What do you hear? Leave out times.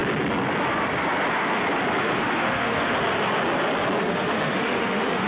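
Jet fighter's engine roaring loud and steady on a low pass.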